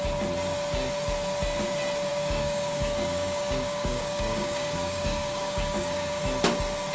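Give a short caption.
Vacuum motor of a vacuum-forming table running steadily with a whine, pulling heat-softened plastic sheet down over the parts on the platen.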